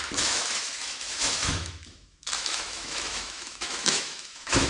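Plastic-bagged packages being picked up and set down on a cloth-covered table: plastic bags rustling, with several thumps as they land.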